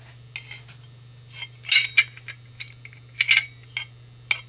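International Closers 3010-JO offset door-closer arm being worked by hand in its aluminium track: a series of irregular sharp metallic clicks and clinks as the arm and slide block move and knock against the track, the loudest about two seconds in.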